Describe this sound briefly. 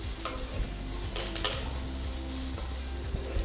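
Coriander seeds, toor dal, dried red chillies, garlic and curry leaves sizzling steadily as they roast in a wok, stirred with a wooden spatula.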